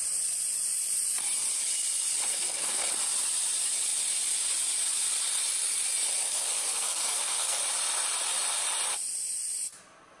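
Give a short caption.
A waterjet cutter's ultra-high-pressure water jet blasting through a coffee pod into a lidded steel mug, with water spraying out around the lid.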